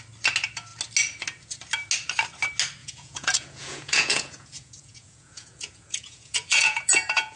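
Steel rear brake caliper bracket from a 2010 Toyota 4Runner clinking and knocking as it is handled, with its metal pad clips rattling. The clinks come in several short groups, and there is a brief metallic ring near the end.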